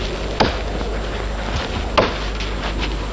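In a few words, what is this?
axe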